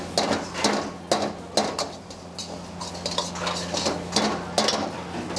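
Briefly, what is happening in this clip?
Steel ladle striking and scraping a black wok as jeera rice is stirred and tossed.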